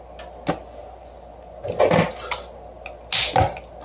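Sharp clicks and taps from fingers handling the phone's bare metal frame and a roll of double-sided tape: two faint ones early, then a quicker run of louder ones from about two seconds in.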